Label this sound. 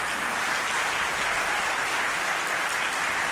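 audience applause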